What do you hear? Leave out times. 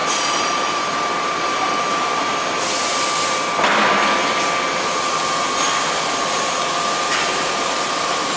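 Electro-hydraulic die forging hammer working hot steel: a steady high whine over constant shop noise.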